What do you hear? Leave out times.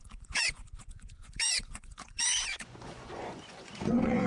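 A run of animal calls.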